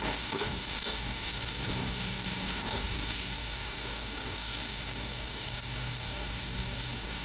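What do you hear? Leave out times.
Chopped garlic sizzling in hot vegetable oil in a pot, a steady frying hiss.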